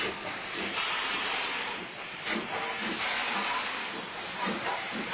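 Steam locomotive hauling a passenger train past, its steam hissing loudly with uneven exhaust beats as the engine and then the coaches go by.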